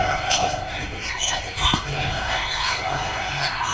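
Game sound on a basketball court: a ball bouncing on the hardwood against steady crowd chatter in the gym.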